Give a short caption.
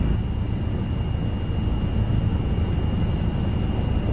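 Helicopter turbine engine and rotor running at close range: a loud, steady heavy drone with a thin, steady high turbine whine over it.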